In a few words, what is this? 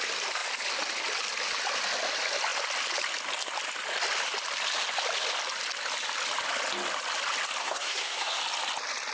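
water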